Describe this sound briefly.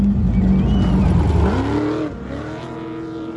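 Off-road race vehicles' engines revving hard as they pass at speed. The pitch climbs and falls several times as the throttle opens and lifts, over the rush of tyres on dirt.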